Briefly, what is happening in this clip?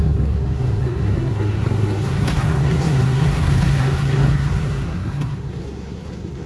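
A motor vehicle's engine running with a low hum.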